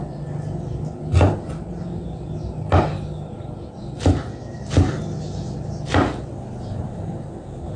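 Large kitchen knife chopping vegetables on a wooden cutting board: five sharp, unevenly spaced chops over a steady low hum.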